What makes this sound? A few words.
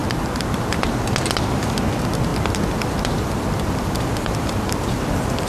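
handling gear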